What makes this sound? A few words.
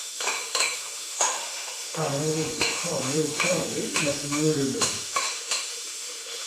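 frying pan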